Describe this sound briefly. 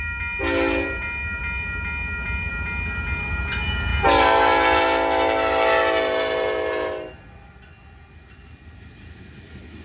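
Union Pacific GE C45ACCTE freight locomotive's air horn.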